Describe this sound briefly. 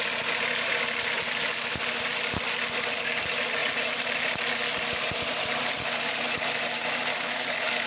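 Mini tractor engine running steadily under load, driving a sugarcane de-trashing machine whose spinning rotors strip the dry leaves from the cane: a loud, unbroken mechanical drone with a steady whine.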